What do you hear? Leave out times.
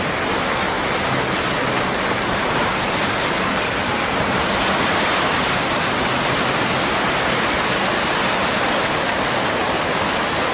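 Floodwater of the 2011 Japan tsunami surging through a town, a steady loud rushing of churning, debris-filled water.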